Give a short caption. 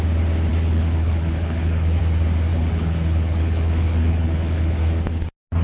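Cessna 172's piston engine and propeller droning steadily, heard from inside the cabin.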